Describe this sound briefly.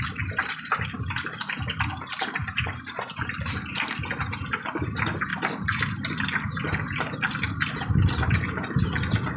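Several dogs lapping and slurping watery rice mash from a shared trough: a dense, irregular run of quick wet clicks and smacks.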